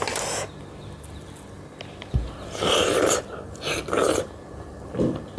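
Close-up eating sounds of a ripe mango slice being bitten and eaten off its skin, in several short, wet bursts with a soft low thump partway through.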